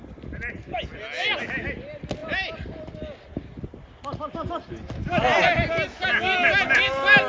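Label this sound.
football match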